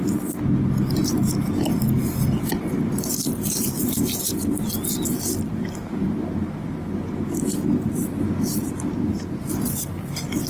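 Clusters of short, crisp clicks and scrapes from gloved hands and a metal comedone extractor handled close to the microphone, densest about three to five seconds in, over a steady low murmur.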